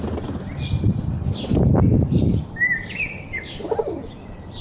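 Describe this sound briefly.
Rock pigeons feeding on grain on concrete, their beaks tapping in rapid short ticks, with two loud bursts of wing flapping. Bird chirps come in several short spells, with a few low pigeon coos.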